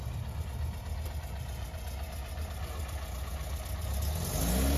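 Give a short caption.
Classic car engine rumbling at idle, with revs.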